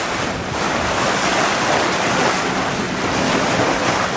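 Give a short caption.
Sea water rushing and hissing along a sailboat's bow as it moves under way, with wind buffeting the microphone.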